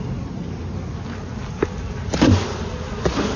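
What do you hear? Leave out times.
Honeybees buzzing in a steady hum around an opened hive.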